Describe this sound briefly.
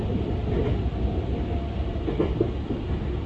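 Hankyu 9000 series electric train running.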